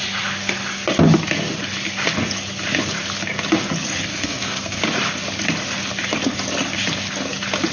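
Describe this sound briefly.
Thin stream of tap water running into a plastic bowl while hands swish and rub mushrooms in the water, with small splashes and clicks.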